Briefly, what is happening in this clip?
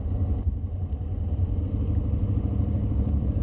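Honda NC700's 670 cc parallel-twin engine running at low speed, its pitch rising and falling slightly as the revs change, over a steady low rumble.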